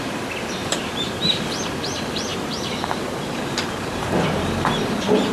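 Small bird calling: a quick run of about five short, arched chirps about a second in, then a few more chirps near the end, over a steady background hiss of ambient noise. A couple of short knocks just past the middle are the loudest moments.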